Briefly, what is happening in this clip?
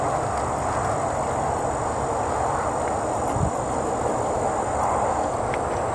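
Steady high-pitched buzz of insects over an even background hiss and low rumble.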